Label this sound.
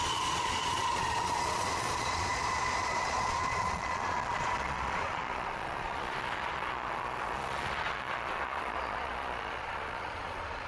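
train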